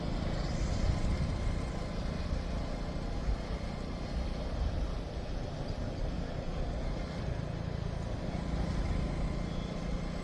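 Motorcycle running steadily at cruising speed, heard from the rider's own bike, with a steady low rumble of engine, road and wind noise and no sharp events.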